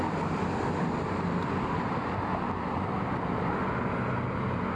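Steady road-traffic noise of cars, vans and a bus running along a busy multi-lane avenue, with a low engine hum that holds steady and no sudden events.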